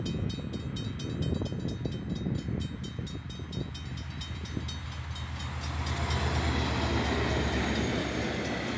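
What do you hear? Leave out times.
Level crossing warning bells ringing rapidly and steadily over an uneven low rumble.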